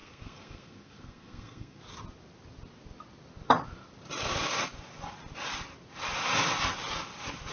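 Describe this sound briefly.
Chef's knife working parsley on a wooden chopping board.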